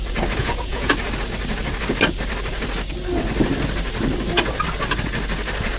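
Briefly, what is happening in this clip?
Metal ladle and spatula scraping and clicking against an aluminium wok of freshly rendered coconut oil.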